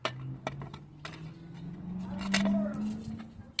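Small decorative stones clinking lightly against one another and the pot as they are pushed back in over the moss: about half a dozen separate small clicks spread across the few seconds.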